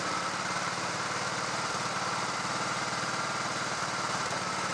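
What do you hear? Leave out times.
1968 Stothert and Pitt W28 Mk 1 vibrating roller running steadily on blocks during its first functional test, its engine and belt-driven vibration going at an even speed. A steady high whine sits over the engine note.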